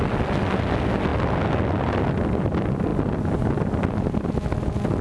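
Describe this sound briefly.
Small multirotor drone's propellers and motors humming steadily, picked up by its onboard camera along with wind noise on the microphone.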